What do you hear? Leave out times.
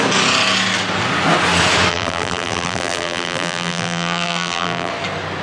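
Several historic racing and sports car engines passing one after another under acceleration.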